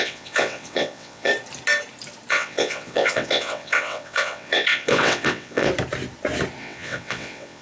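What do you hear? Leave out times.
A spoon or spatula clinking and scraping against a pot and dishes in quick, irregular knocks.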